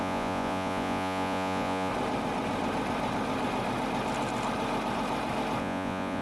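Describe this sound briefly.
A steady mechanical drone, like an engine idling, with a few constant tones over a hiss and no change in pitch or rhythm.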